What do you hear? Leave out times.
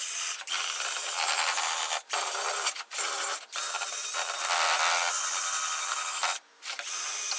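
Cordless drill spinning a wire wheel brush against a rusty steel differential cover, scouring off rust and gunk. It runs in many short spells that stop and start, with a steady motor whine under the scraping.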